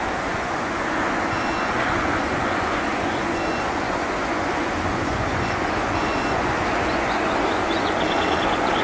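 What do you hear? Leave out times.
Distant low rumble and steady hum of an approaching TEP70 diesel locomotive and its train, slowly growing louder.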